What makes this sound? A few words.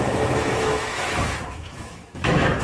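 knocks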